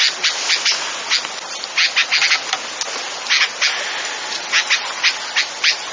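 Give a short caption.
Irregular crackling.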